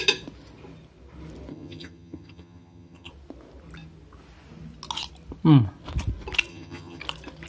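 Metal fork and spoon clinking and scraping on a ceramic plate of rice and vegetables, in scattered short clicks, with chewing between them. About five and a half seconds in comes one short low sound that falls in pitch.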